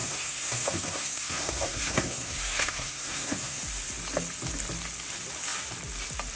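Ground beef sizzling in a hot pan while a wooden spoon stirs it, with frequent short scrapes and taps of the spoon against the pan over a steady hiss.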